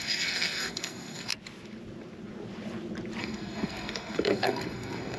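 A cast with a fishing reel: the spool whirs and slows as line pays out, then a single sharp click just under one and a half seconds in. A brief rustle comes about four and a half seconds in, and a steady low hum runs from then on.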